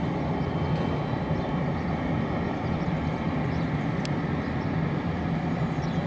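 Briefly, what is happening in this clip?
Distant airplane engines running steadily while the aircraft taxis, a constant low rumble with hiss.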